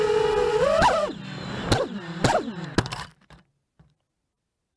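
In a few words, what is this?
quadcopter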